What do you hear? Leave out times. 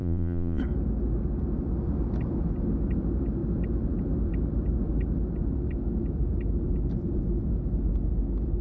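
Steady road and engine rumble of a moving car heard from inside the cabin.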